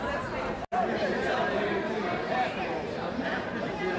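Indistinct chatter of several people's voices, as of spectators in the stands at a ballpark. The sound cuts out completely for a split second a little under a second in.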